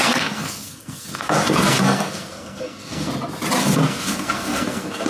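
Cardboard packaging being handled: the outer box of a robot vacuum is slid up off its inner box and set down, with scraping and rustling and a few louder knocks.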